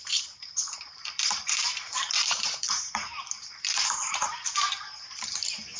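Dry leaf litter crackling and rustling in irregular short bursts, over a faint steady high-pitched drone.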